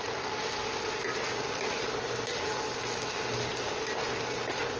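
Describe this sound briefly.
A wooden spoon stirring diced white zucchini and vegetables in a frying pan over a low sizzle, with light scrapes and taps against the pan.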